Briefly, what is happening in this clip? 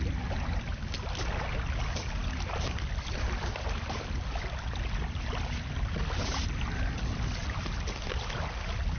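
Lakeshore ambience: water lapping and trickling at the shore over a steady low rumble, with scattered light clicks and knocks.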